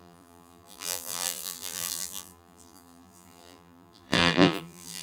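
Toasted flaked almonds sliding and pattering out of a bowl with a dry rustle for about a second and a half, then a single sharp knock, the loudest sound, about four seconds in, followed by a few light clicks.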